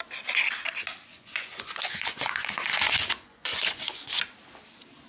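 Foil-lined paper butter wrapper being unfolded from a block of butter, crinkling and crackling in a busy run of rustles that stops about four seconds in.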